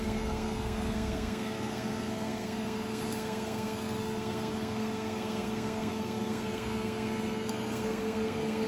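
Steady appliance hum, two held tones over a soft even hiss.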